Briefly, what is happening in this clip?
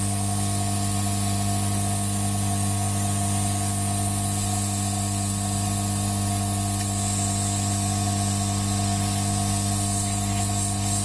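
Hot air rework station blowing steadily at full heat, a constant hiss over a steady hum, melting the solder that bonds the CPU die to its copper heat spreader.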